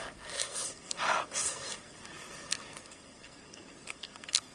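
Mouth and breath sounds of a person eating grilled fish with her fingers: three or four short, breathy puffs in the first two seconds, then quieter, with a few faint clicks.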